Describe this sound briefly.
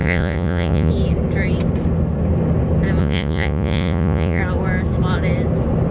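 Steady low drone of a pickup truck's engine and tyres heard from inside the cab while driving on the highway, with a voice over it.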